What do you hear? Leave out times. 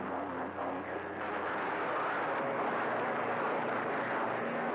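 CB radio receiver on channel 28 picking up long-distance skip transmissions: garbled, unintelligible voices buried in heavy static, with steady heterodyne whistles.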